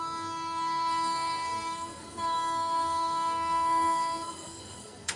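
Indian electric locomotive's horn sounding two long, steady blasts with a short break between them, followed by a single sharp click near the end.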